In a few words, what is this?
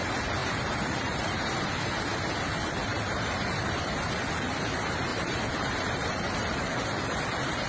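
floodwater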